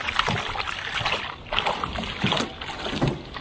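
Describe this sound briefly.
Water splashing and sloshing at the side of a small skiff, in several louder rushes, with scattered knocks and clicks of handling in the boat.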